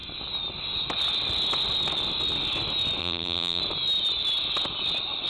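A pile of heksehyl (Danish whistling fireworks) going off together. A dense wall of high shrill whistles, many gliding down in pitch, with sharp cracks scattered through it.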